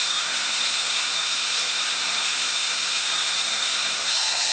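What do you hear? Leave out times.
Aircraft turbine running steadily: a high whine over a hissing rush.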